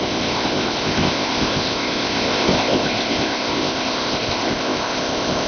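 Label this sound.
waterfall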